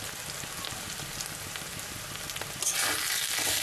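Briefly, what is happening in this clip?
Onions and spice paste frying and sizzling in hot oil in a wok, stirred and scraped with a metal spatula.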